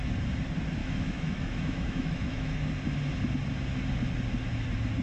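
Steady cockpit noise of an Embraer Phenom 300E's twin turbofan engines at low taxi thrust as the jet rolls onto the runway: a continuous low rumble, with a faint hum that slides slightly lower from about halfway through.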